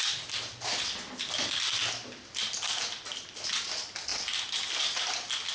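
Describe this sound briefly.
A 3x3 speedcube clacking rapidly as its layers are turned through a timed solve.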